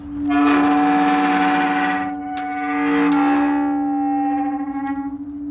Sound effects > Vehicles
Truck Tailgate Groaning, Dry, Needs Grease.
Field Recording while I was opening the rear tailgate of our work truck. The hinges are dry! Greasing needed! This sound can be used for any gate, door...